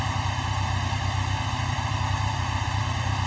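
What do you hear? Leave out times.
Freshly built air-cooled VW Type 1 stroker flat-four running on an engine stand.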